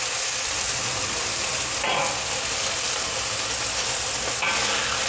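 Marinated chicken pieces sizzling steadily as they sear in hot oil in a wok, with a range-hood fan humming underneath. Two brief sharper sounds break through, about two and four and a half seconds in.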